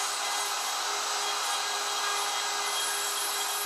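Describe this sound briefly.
DeWalt DW618 router running steadily, its bit cutting into wood to clear the background of a carved sign: a constant motor whine over the hiss of the cut.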